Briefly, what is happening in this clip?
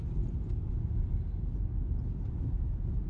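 Inside the cabin of a moving Hyundai compact car.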